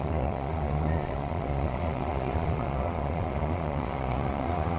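CT251 metro train running at speed through a tunnel, heard from inside the leading car: a steady rumble of wheels on rail and running gear that holds even throughout.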